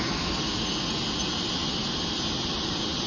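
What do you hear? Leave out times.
Steady in-cockpit noise of a Blue Angels F/A-18 jet in flight: a constant rush of engine and airflow with a high-pitched whine on top.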